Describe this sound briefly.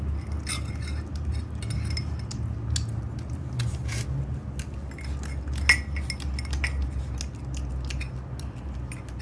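Shih Tzu puppy eating from a ceramic bowl: many small, irregular clinks and clicks of its food and teeth against the bowl, with a steady low hum underneath.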